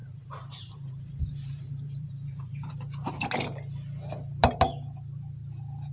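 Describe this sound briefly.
Scattered sharp clicks and taps from scissors and balloons being handled, over a faint steady high whine.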